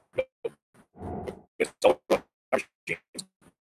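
A speaker's voice over a video call breaking up into short clipped scraps, about three or four a second, with dead gaps between them and one slightly longer scrap about a second in: the audio stream dropping out over a poor connection, which leaves it unintelligible.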